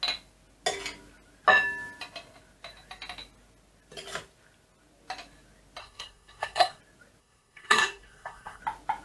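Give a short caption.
Small glass jars and a glass bowl clinking and tapping as pieces of blanched porcini are packed into a jar by hand: a string of sharp clicks.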